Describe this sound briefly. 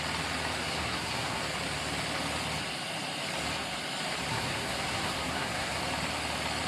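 Lego V8 vacuum engine running steadily under suction, a continuous rush of air with a mechanical hum as it drives the crusher.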